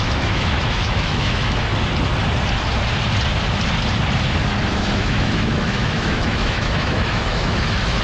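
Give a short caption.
A John Deere 9660 STS combine running steadily as it harvests corn: a loud, even rushing drone with a faint engine hum under it that grows clearer as the machine passes close by. Wind rumbles on the microphone throughout.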